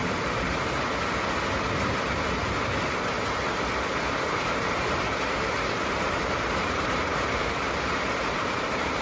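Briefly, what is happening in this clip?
Rain falling on a corrugated metal roof, a steady hiss.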